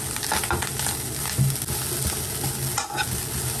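Grated coconut dry-roasting in a little ghee in a non-stick pan, stirred with a steel spoon: a steady sizzle with repeated scrapes and taps of the spoon against the pan. The coconut is being roasted to drive off its moisture.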